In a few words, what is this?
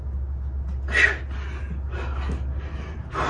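breathing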